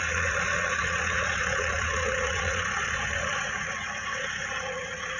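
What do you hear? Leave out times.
A farm tractor's diesel engine running under load as it drags a disc harrow through loose soil.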